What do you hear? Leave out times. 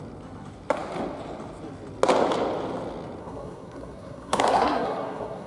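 Baseballs smacking into catchers' leather mitts during a game of catch.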